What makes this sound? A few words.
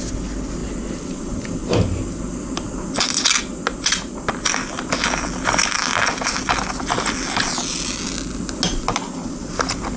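object handling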